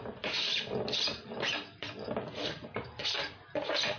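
Repeated short scraping strokes, about two a second, as chopped green chillies and grated garlic and ginger are scraped off a chopping board into a steel plate of sattu.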